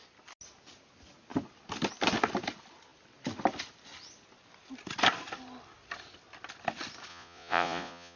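A bundle of dry firewood sticks rattling and knocking together in irregular crackling bursts as it is carried and dropped onto a pile, with steps crunching in dry leaf litter.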